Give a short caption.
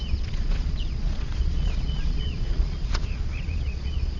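A small bird singing faintly, a string of short, high, falling chirps repeated in quick runs, over a low steady rumble of outdoor noise.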